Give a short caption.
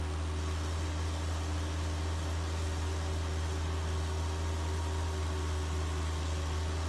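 Bobcat skid-steer loader's engine running at a steady pace while it works snow.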